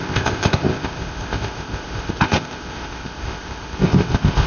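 A few faint, sharp clicks from working a computer, with a quick double click about two and a half seconds in and a small cluster near the end, over quiet room hum.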